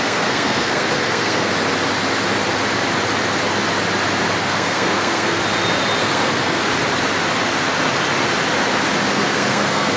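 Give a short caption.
A steady, even hiss with no distinct events, unchanging throughout.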